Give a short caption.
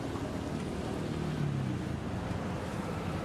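Steady hiss of food sizzling on a flat-top griddle.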